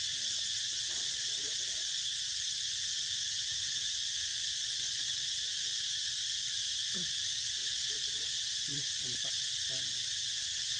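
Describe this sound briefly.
A steady, shrill chorus of insects, running on without pause or change in level.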